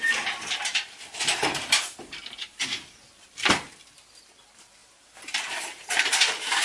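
Debris being handled: scraping and rustling, one sharp knock about midway, then a corrugated metal roof sheet being shifted, rattling and scraping louder toward the end.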